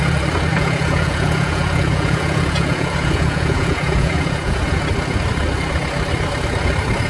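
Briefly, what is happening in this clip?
An engine idling steadily as a low hum.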